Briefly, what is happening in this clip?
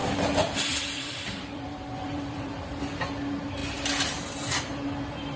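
Automatic welded-wire mesh machine running through its welding cycle: a humming tone that pulses on and off, with repeated short bursts of hiss.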